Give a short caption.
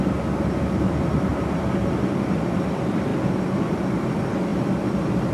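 Freight train cars rolling past at low speed.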